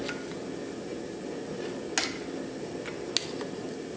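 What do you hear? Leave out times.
A fast, even run of hammer blows on hot wrought iron on an anvil.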